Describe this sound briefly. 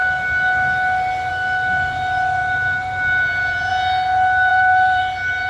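Federal Signal 2001-SRNB outdoor warning siren finishing its wind-up.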